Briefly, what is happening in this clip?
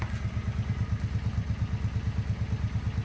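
Suzuki Boulevard C50's 805 cc V-twin engine idling, a steady low exhaust beat made of quick, even pulses.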